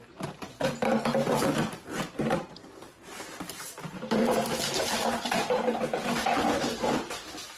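A dog's clear plastic cone collar scraping and knocking against a wooden floor and furniture as the dog roots around, in several uneven stretches with sharp knocks.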